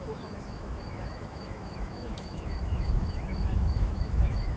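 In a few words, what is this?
insect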